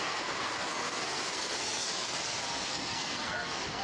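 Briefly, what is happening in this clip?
Airbus A330-200 with Rolls-Royce Trent 700 turbofans on final approach, passing low overhead: a steady jet rumble and whine.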